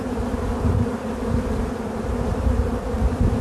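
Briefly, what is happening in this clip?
Honeybees buzzing around an open hive as frames from a nucleus colony are worked: a steady, even hum.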